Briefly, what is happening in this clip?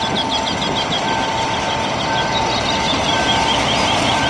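ALCO RSD-16 diesel locomotive, with its 12-cylinder 251 engine, hauling a loaded coal train past at close range, the engine and the wheels on the rails growing louder as it nears.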